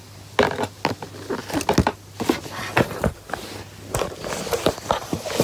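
Irregular clicks, taps and rustling at close range: handling noise of the phone being moved about, with clothing brushing against it.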